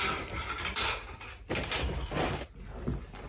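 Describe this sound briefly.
Rustling and handling noises of clothes being packed into a travel bag, in irregular bursts.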